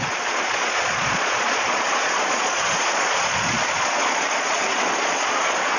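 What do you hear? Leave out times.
Threshing machine running, a steady rushing hiss of grain and chaff, with threshed grain pouring from its spout into a wagon.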